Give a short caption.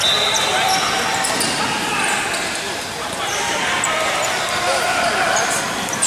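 Basketball game in a gym: the ball bouncing on the hardwood court and players' and spectators' voices echoing in the hall, with several short high-pitched squeaks.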